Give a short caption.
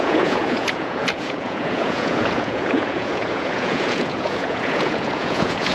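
Steady wash of sea waves and wind on the microphone.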